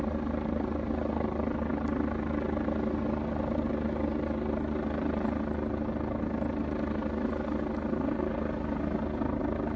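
Rescue helicopter hovering: a steady, even rotor chop over a constant engine drone, unchanging throughout.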